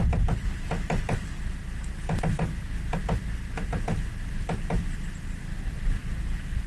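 Great spotted woodpecker pecking at a wooden bird feeder: sharp knocks, some single and some in quick runs of two or three, at an uneven pace.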